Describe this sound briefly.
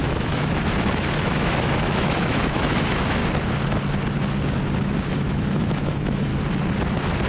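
Honda Shadow cruiser motorcycle's V-twin engine running steadily on the move, under heavy wind noise on the microphone.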